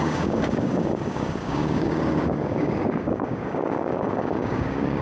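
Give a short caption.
Street traffic heard from a moving bicycle: nearby car and truck engines running, their pitch rising and falling.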